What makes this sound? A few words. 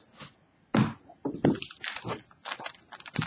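card wrapper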